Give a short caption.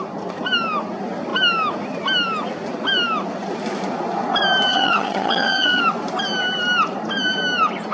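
An animal calling.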